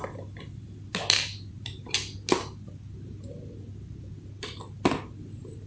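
Small nail polish bottles clicking and knocking together as they are picked up and put down, a handful of short separate clicks over a faint low hum.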